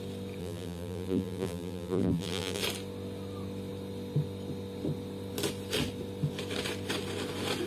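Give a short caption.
A kitchen knife cutting through a whole watermelon on a plastic cutting board.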